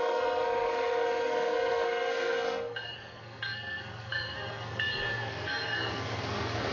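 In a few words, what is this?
freight train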